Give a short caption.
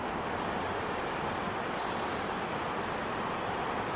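Steady, even hiss that holds at one level throughout, with no hoofbeats or other distinct sounds standing out.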